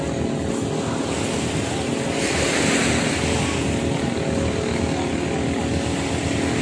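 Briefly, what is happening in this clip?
An engine running steadily at an even pitch.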